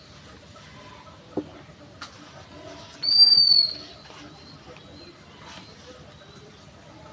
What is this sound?
Sound effects > Animals
Magpie Bird sound
This is a magpie sound recorded with mobile.
magpie, bird, chirping